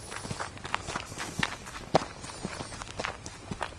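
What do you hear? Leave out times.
Footsteps of people walking on a dry dirt trail scattered with leaves, a steady stream of short scuffs and crunches.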